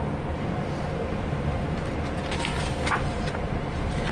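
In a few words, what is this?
page turn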